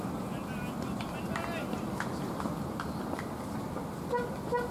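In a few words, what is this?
car horn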